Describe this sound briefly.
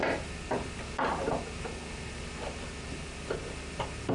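Hand screwdriver clicking and scraping on screw heads as screws are driven into a strip along a boat's hull: a run of irregular sharp metallic clicks and knocks.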